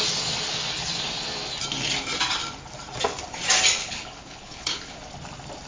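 Steel ladle stirring thick curry in an earthenware clay pot, scraping and knocking against the pot a few times around the middle.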